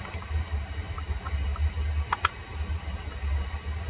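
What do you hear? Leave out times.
Small scattered clicks and light scrapes of a screwdriver and the temperature probe's wires at the screw terminals of an STC-1000 temperature controller, as the probe leads are seated and the terminals tightened. A steady low hum runs underneath.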